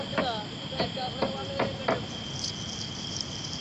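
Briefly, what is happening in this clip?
Night insects, crickets, chirring steadily in two high bands.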